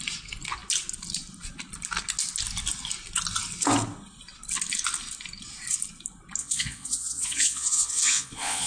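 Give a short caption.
Close-up chewing of chicken kottu, with many small sharp mouth clicks and smacks.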